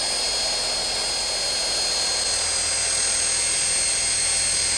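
The small electric motors and two stacked rotors of a hand-held Minion toy helicopter running at speed: a steady high-pitched whine with the whir of the spinning blades.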